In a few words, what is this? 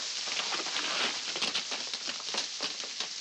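rain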